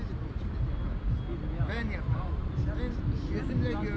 cologne, ebertplatz, afternoon conversations
soundmap nrw: social ambiences/ listen to the people - in & outdoor nearfield recordings